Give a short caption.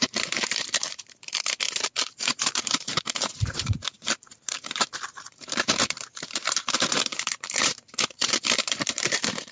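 Clear plastic packing bags crinkling and rustling in the hands in an irregular run of close, sharp crackles, with fuse-bead keychains being handled and slipped into them.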